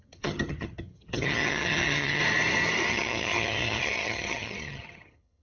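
Electric mini chopper with a glass bowl whirring for about four seconds as its blades chop raw cassava cubes, then falling in pitch as the motor winds down. A few clunks come about half a second in, as the motor head is set on the bowl.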